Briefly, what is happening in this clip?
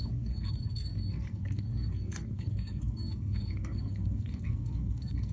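A British shorthair cat and a lynx point Siamese kitten eating side by side: irregular crunching of dry kibble and wet-food chewing, heard as many small clicks over a steady low hum.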